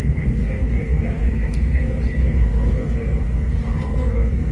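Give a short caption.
Steady low rumble of room ventilation running, with a faint hum, and a few faint light ticks from hands handling hair.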